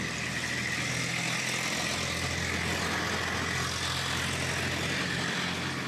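A motor vehicle's engine running close by, a steady low hum with a rushing noise over it that grows louder about half a second in and eases off near the end.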